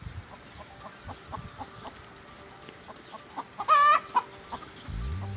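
Chickens clucking softly in short repeated notes, with one loud, brief squawk just before four seconds in.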